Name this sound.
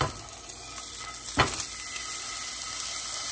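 frying pan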